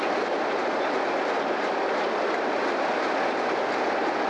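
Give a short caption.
British Rail Class 101/108 first-generation diesel multiple unit running along the platform, giving a steady, loud rumble of diesel engines and wheels on rail.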